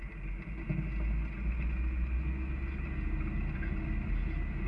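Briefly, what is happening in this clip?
Off-road vehicle driving slowly on a rough dirt trail, heard from a dash camera inside the cab.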